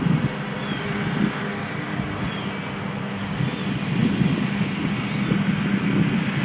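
A steady low hum with a distant engine-like drone, under irregular gusts of wind buffeting the microphone.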